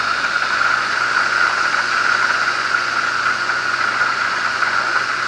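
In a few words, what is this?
aircraft engine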